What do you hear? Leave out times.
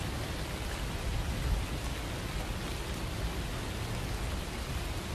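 Steady, even rain-like noise: a constant hiss with no distinct events.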